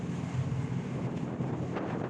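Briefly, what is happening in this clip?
Wind buffeting the microphone on a ship's open deck, over a steady low machinery hum.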